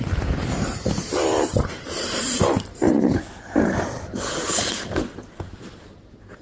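Bulldog grunting and snorting through its short muzzle in short, irregular bursts as it noses and tussles with a meerkat.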